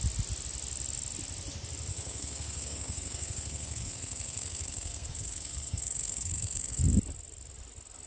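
Insects trilling steadily at a high pitch over a low, uneven rumble. About six and a half seconds in there is a thump, and after it the trill is fainter.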